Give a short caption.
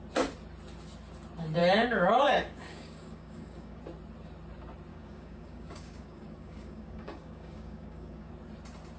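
Bread dough being rolled and pressed by hand on a wooden table.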